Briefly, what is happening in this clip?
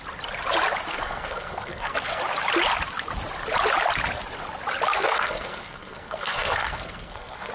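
Small lake waves lapping.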